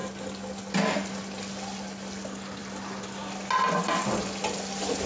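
Stuffed tinda dropping into a pan of sizzling masala, with a sharp knock about half a second in. Near the end a spatula knocks and scrapes against the pan several times, over a steady sizzle.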